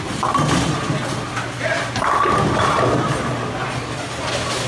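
Bowling alley sounds: a ball rolling down the lane and pins clattering, over a steady low machine hum and background chatter.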